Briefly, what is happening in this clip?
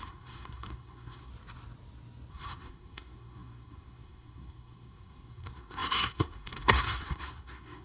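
A folded paper quick-start leaflet being handled and unfolded: crisp paper rustling and scraping in three bursts, with a couple of sharp snaps in the first one.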